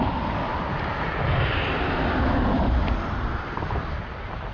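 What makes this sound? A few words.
engine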